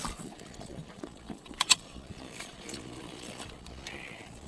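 Wind on the microphone and water slapping around a small boat while a catfish is reeled in on a baitcasting reel, with a sharp click at the start and two quick knocks about one and a half seconds in from handling the rod and reel.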